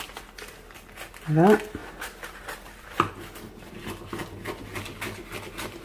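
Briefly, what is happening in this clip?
Scissors snipping through a sheet of baking paper.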